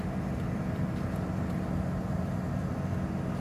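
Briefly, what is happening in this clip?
Kubota crawler rice combine running steadily while it unloads grain through its auger into a bag on a truck.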